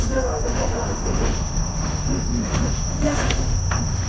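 Insects singing outdoors: one steady, unbroken high-pitched drone among trees and bamboo, with faint voices of people talking over it.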